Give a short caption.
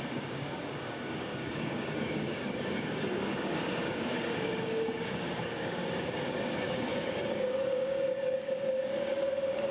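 Class 390 Pendolino electric train moving off along the platform: a steady rumble of wheels on the rails.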